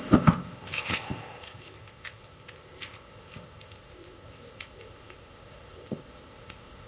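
A wooden snap mousetrap being handled and set by hand: a quick run of small clicks and taps at first, then scattered faint single clicks from its metal bar and catch.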